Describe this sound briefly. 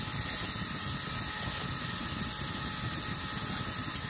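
Furnace burner running with a steady, even roar while it heats a cookie sheet of black-sand sulfides for roasting.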